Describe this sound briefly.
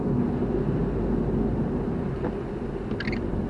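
Car driving at a steady pace: constant engine and road noise. A few faint, short clicks are scattered through it.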